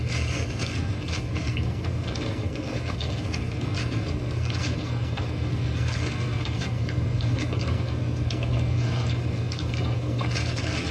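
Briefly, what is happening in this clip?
Handheld camcorder audio.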